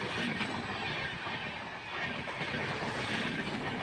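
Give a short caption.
WAP-7 electric locomotive and its passenger coaches passing close at speed: steady rolling rumble with a rhythmic clatter of wheels over rail joints.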